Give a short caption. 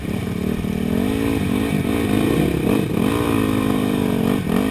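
Dirt bike engine being ridden, its pitch rising and falling with the throttle.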